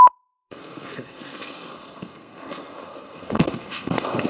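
A short steady beep, about a quarter second, then a moment of dead silence. Faint rustling and shuffling follow, then two sharp slaps near the end as arms strike and block.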